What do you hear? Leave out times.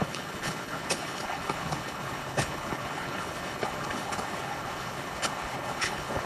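A hoe striking hard clay soil.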